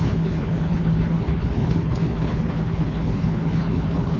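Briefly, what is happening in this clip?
Steady low hum with a constant tone, over which faint small clicks come and go, of the kind made by small mouths chewing soft fruit.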